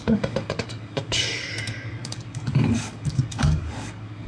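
Scattered clicks and taps of a computer mouse and keyboard while editing, with the loudest click about three and a half seconds in. A brief soft rush of noise comes just over a second in.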